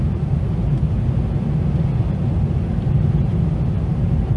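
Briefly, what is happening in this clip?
Steady low road and engine rumble of a moving car, heard inside the cabin through a dashcam microphone.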